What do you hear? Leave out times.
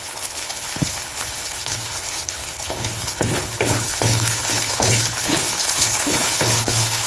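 Chopped onion, green chillies and fresh curry leaves sizzling in hot oil in a clay pot, stirred with a wooden spatula.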